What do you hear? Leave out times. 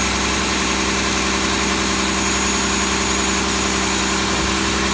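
Bridgeport rear-loader garbage truck's engine held at raised revs to drive the hydraulic packer, with a steady drone and a high whine, as the packer panel sweeps and compacts yard waste from the hopper.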